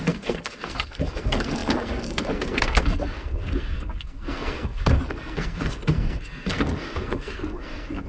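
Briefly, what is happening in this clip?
Water slapping against the hull of a small open fishing boat, with wind rumbling on the microphone and frequent short knocks and splashes as a multi-hook hand line is hauled up over the side with fish on it.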